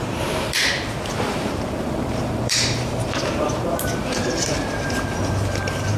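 Sharp plastic clicks from handling a tube of two-part epoxy putty and pulling its plug. There are two loud clicks, about half a second in and near the middle, followed by a few fainter ticks.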